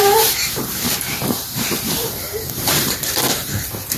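A small dog whines briefly, with a slightly falling pitch. Then come faint knocks and rustling as a folding cot's metal frame is handled.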